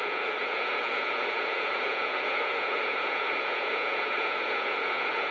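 Steady hiss of static from a CB radio receiver, the channel open with no one transmitting.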